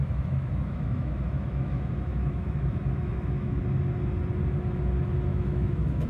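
Steady low mechanical drone, like a machine or motor running, with a brief sharp click near the end.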